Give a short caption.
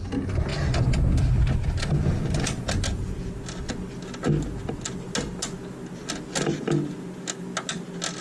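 Ratchet wrench clicking in irregular runs as a nut is tightened onto a mounting stud.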